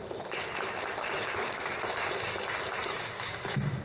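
Audience applauding, a dense run of clapping that fades out near the end. Just before it stops there is one sharp thump as the microphone on its stand is handled.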